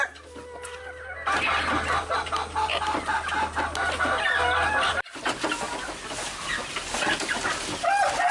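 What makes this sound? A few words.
chicken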